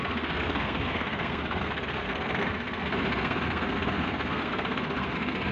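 Swaraj 735 FE tractor's three-cylinder diesel engine running steadily.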